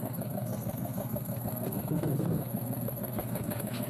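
Jensen #50 model steam engine running under steam at an even, rapid beat, with a brief louder burst of noise about two seconds in.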